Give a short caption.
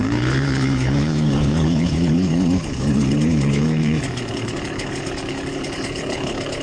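2005 Kawasaki KX125 two-stroke single-cylinder engine being ridden, revving up and backing off again and again.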